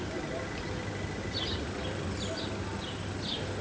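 A few faint, short bird chirps, scattered irregularly, over a steady background hiss and low hum.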